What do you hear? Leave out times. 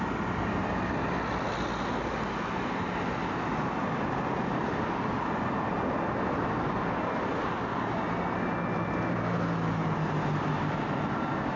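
Ambulance two-tone siren (German Martinshorn), switching back and forth between two pitches at a steady pace.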